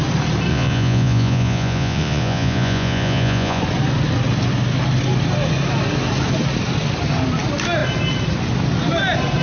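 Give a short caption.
Street noise.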